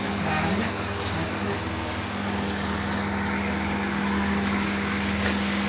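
A steady machine hum at one low pitch with its overtones, with a few faint clicks.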